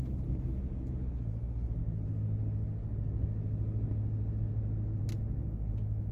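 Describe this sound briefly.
Ford Ranger Wildtrak pickup driving.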